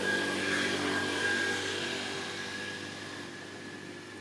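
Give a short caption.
An engine running, passing by.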